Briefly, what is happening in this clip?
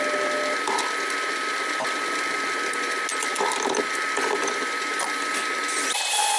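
Hand work on a steel strip in a bench vise: scrapes, taps and clanks of metal on metal.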